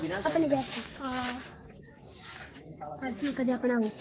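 People talking in short snatches over a constant high-pitched hiss.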